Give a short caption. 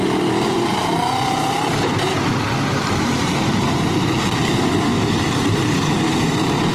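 Several car engines revving at once, their pitch rising and falling in overlapping sweeps without a break.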